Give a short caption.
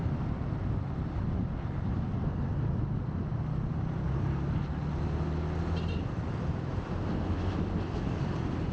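Motorcycle engine running steadily at road speed, with wind and tyre noise on a rider-mounted binaural microphone.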